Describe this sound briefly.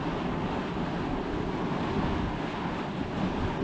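Water rushing and splashing along the hull of a sailing catamaran under sail, with wind buffeting the microphone.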